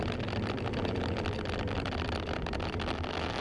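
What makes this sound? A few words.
kart engine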